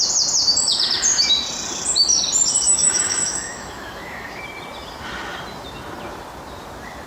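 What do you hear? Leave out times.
A songbird sings two long bouts of rapid, high trilled phrases.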